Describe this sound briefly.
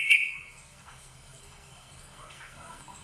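Yellow-vented bulbul (trucukan) calling in two bursts of quick, sharp chattering notes.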